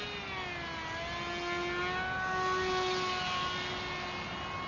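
Electric RC flying wing passing overhead: its 2204 2200kv brushless motor and 6x3 propeller give a steady high whine. The pitch dips about a second in, then holds.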